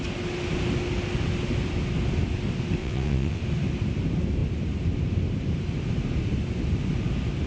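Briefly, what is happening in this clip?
Wind buffeting the camera microphone: a loud, steady low rumble with no speech.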